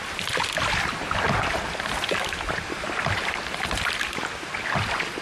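Inflatable boat being paddled along a creek: irregular paddle splashes in the water and light knocks against the boat.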